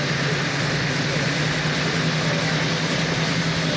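Diesel pulling-tractor engine idling steadily at one even pitch.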